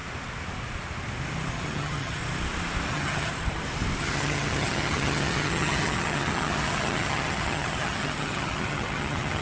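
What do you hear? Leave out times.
Street traffic: cars and motorcycles passing on a city road, a steady mix of engine hum and tyre noise.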